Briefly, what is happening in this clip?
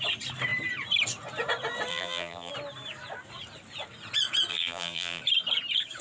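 A flock of budgerigars chattering: a busy stream of quick chirps and warbles.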